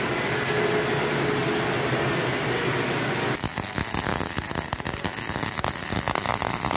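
Electric arc welding, building up the worn bearing journal of a steel roll with weld: a steady hiss at first, turning into a dense, irregular crackle from about three and a half seconds in.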